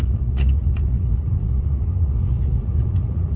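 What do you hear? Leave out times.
Steady low rumble of a car driving on city streets, heard from inside the cabin, with scattered light clicks and rattles.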